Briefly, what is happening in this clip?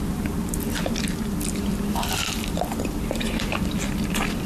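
Close-miked biting and chewing of fresh strawberries: wet, juicy mouth sounds with many small sharp clicks and smacks throughout.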